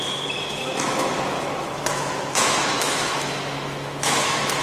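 Badminton rackets striking a shuttlecock in a rally: about four sharp hits, the last two loudest, echoing in a large sports hall, with short high squeaks from shoes on the court floor.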